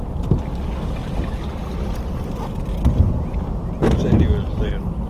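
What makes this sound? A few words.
boat noise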